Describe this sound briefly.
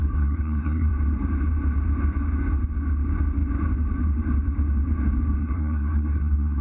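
Loud, steady wind rush buffeting a camera microphone that is moving fast downhill, with a heavy low rumble and an even hum throughout.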